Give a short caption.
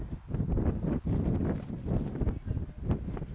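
Wind buffeting the microphone in uneven gusts, a low rumbling rush.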